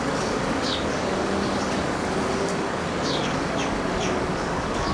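Small birds chirping off in the garden: scattered short, high, falling chirps over a steady outdoor hiss, with the tail of a dove's coo at the very start.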